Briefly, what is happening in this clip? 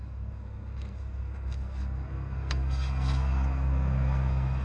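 Metal ladle clinking and scraping against a foil tray as melted garlic butter is spooned over grilled lobster tails, a few sharp clinks in all.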